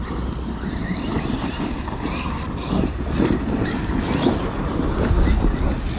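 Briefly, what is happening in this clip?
Several electric RC trucks racing on a dirt track, their motors whining up and down in pitch as they accelerate and slow, over a steady rush of tyre and dirt noise.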